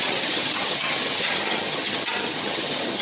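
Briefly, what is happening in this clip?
Fried rice sizzling on a steel teppanyaki griddle, with the chef's metal spatulas scraping and clicking against the steel as he stirs and chops the rice.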